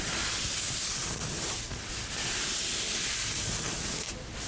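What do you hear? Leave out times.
Fingernails scratching a surface for an ASMR back scratch, in repeated scratchy strokes that swell and fade, with a few small clicks.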